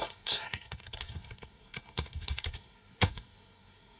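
Computer keyboard typing: a run of quick key presses, with one louder keystroke a little over three seconds in.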